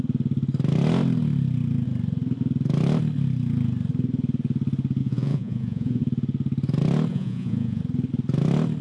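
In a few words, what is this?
scooter exhaust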